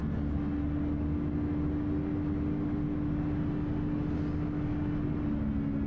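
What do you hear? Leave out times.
Volvo B10BLE single-decker bus's six-cylinder diesel engine and cooling fan heard from inside the bus as it pulls away.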